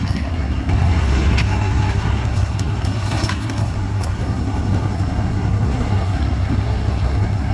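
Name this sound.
diesel engine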